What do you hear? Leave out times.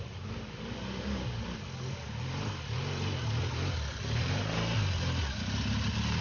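Old single-cylinder trials motorcycle engines, a BSA among them, revving up and down as the bikes pick their way over rocks.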